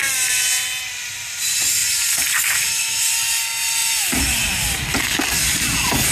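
Battery-electric motor of a foam RC Su-30 model jet whining as it comes in to land. The pitch drops slightly at the start, then the motor cuts off suddenly about four seconds in, followed by a few clicks, one of them sharp.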